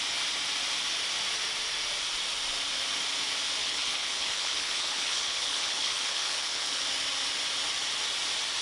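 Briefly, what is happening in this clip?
Angle grinder with a wire cup wheel scouring paint and rust off a cast iron bandsaw frame.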